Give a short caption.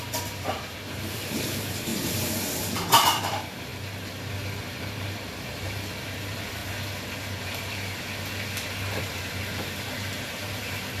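Chicken and tomato frying in a wok over a gas burner: a steady sizzle.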